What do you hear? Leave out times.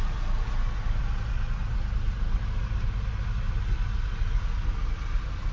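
Fendt 936 Vario's 9.0-litre six-cylinder diesel engine running steadily, heard from inside the tractor cab as it drives across the field: a continuous low engine drone with a faint steady whine above it.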